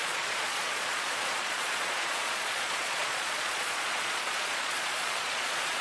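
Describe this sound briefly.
A long barrage of firecrackers going off so densely that the bangs merge into one loud, unbroken hiss-like roar.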